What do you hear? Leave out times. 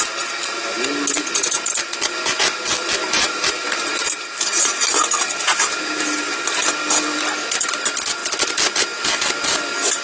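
Arc welding on steel square tubing: the arc crackles and sputters in a dense, irregular stream of sharp clicks.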